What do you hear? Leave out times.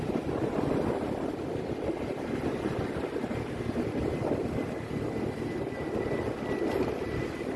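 Riding a motorbike at a steady speed: a continuous rush of wind over the microphone, mixed with the engine's drone and tyre noise.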